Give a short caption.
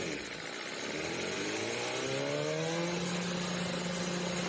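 BMW S1000RR superbike's inline-four engine, heard from a camera on the bike, pulling away with a rising rev.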